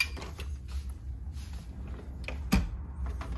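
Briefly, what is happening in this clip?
A glass sliding door being opened.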